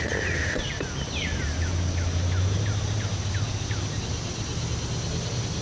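Summer outdoor ambience heard through a tent wall: a steady high insect drone, and a bird giving a series of short falling chirps for a few seconds. Two sharp clicks of handling sound come in the first second.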